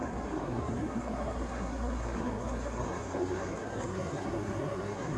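Electric railcar of the Pilatus cogwheel railway running on the steep rack track, a steady low hum and rumble from its motors and wheels.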